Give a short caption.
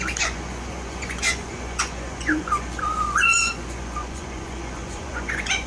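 Indian ringneck parakeet giving scattered short chirps and squawks in little clusters, some notes sliding down in pitch.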